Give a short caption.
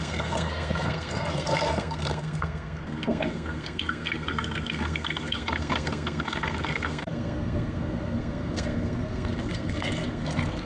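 Mr. Coffee drip coffee maker gurgling and dripping as it brews.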